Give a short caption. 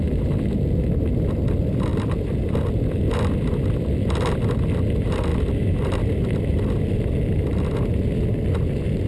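Riding noise from a Xiaomi M365 electric scooter in motion: wind rumbling on the microphone and tyre noise from the path, with frequent small clicks and knocks from bumps.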